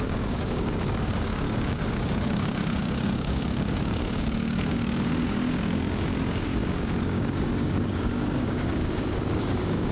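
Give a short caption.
Racing go-kart's single-cylinder four-stroke engine running hard on track, its pitch rising and falling with the corners and straights.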